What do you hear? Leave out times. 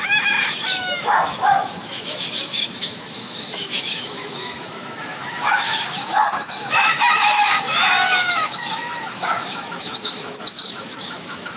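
A rooster crowing.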